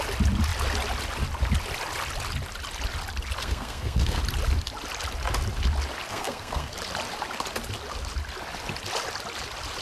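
Wading through flooded timber in waders: water sloshing and swishing around the legs with each step, with wind buffeting the microphone in uneven low rumbles.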